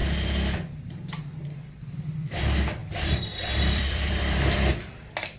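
Industrial sewing machine stitching in short runs, starting and stopping about four times, the last run the longest. Near the end come a couple of sharp clicks as shears snip the thread.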